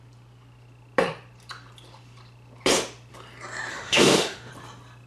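Bubblegum chewing and bubble blowing: a sharp pop about a second in, a louder short burst around three seconds in, and a longer breathy burst near the end as one of the chewers laughs.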